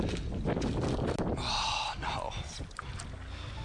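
Wind buffeting the microphone as a heavy, steady low rumble. A brief voice-like cry about halfway through, and a few small clicks.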